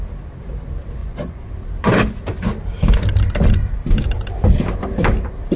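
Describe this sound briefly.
Scraping and knocking of bricklaying work on a brick oven: mortar being worked and bricks set.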